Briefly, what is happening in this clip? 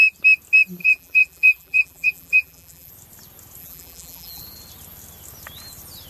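Whistled codorna piriri (small quail) calls.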